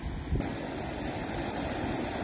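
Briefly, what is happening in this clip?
Mountain river rushing over boulders.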